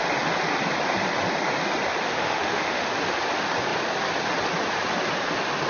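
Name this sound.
river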